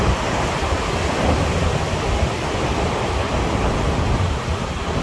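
Ocean surf washing steadily on the shore on a breezy night, with gusting wind rumbling on the microphone.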